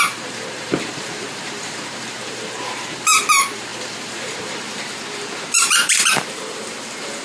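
A dog's squeaky toy squeaking as a toy poodle bites on it: two single squeaks at the start, a quick double squeak about three seconds in, and a fast run of squeaks near the end, the loudest.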